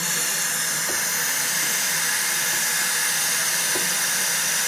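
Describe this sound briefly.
ITT Touring 120 radio cassette recorder giving out a steady static hiss from its speakers as the tuning knob is turned between stations, with a couple of brief clicks along the way.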